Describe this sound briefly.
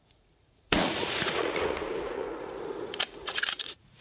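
A single rifle shot from a .325 WSM.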